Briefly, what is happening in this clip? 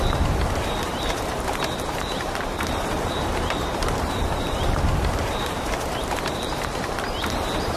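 Steady rain.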